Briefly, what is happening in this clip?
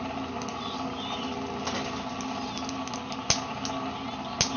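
Homemade Van de Graaff generator running.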